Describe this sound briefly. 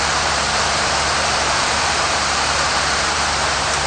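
Loud, steady rushing noise spread evenly from low to high.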